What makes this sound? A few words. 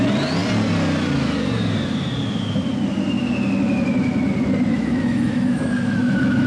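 car engine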